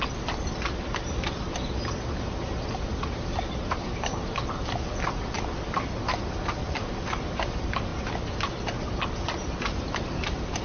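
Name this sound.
horse hooves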